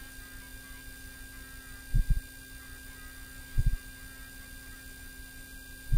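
Steady high electrical whine and low hum on the audio line, with three short, dull low thumps spread through.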